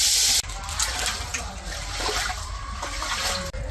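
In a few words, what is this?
pouring water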